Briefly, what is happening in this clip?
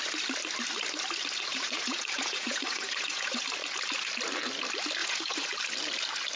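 Puppies eating wet cooked rice from a wooden trough: a busy, irregular stream of wet lapping and chewing sounds.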